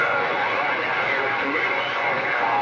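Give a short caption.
Incoming transmission heard through a Galaxy radio's speaker: a distorted, hard-to-make-out voice over steady static hiss.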